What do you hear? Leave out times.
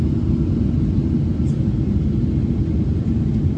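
Cabin noise inside a Boeing 777-200 on its descent to land: a steady, deep rumble of engines and airflow, with the flaps extended.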